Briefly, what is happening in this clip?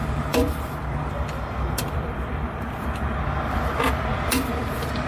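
Hand tools working a radiator hose clamp.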